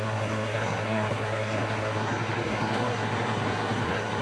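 Deltic diesel locomotive running as it approaches slowly: its Napier Deltic two-stroke engines give a steady low drone with a rapid, even pulse.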